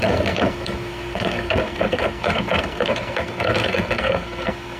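Metal spoon stirring a thick smoothie in a plastic cup: quick clicks and scrapes against the cup at about three a second, with a sharper knock near the end.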